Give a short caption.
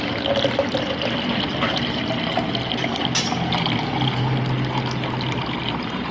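Water poured from above in a steady stream into a cut-down 1.5-litre plastic bottle, splashing as the bottle fills.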